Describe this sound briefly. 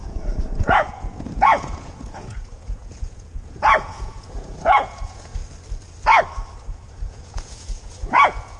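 Pig-hunting dog barking at a boar it is holding at bay.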